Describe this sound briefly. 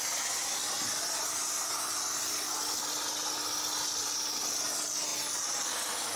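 Kärcher SC3 steam cleaner jetting steam from its hand wand: a steady, loud hiss.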